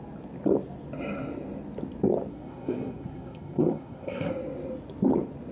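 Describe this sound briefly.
Close-miked gulps of ice-cold water drunk from a plastic cup.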